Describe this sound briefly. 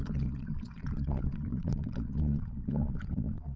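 Underwater noise close to the microphone: water rushing, with a dense run of knocks and rattles as the speargun and a speared grouper are handled.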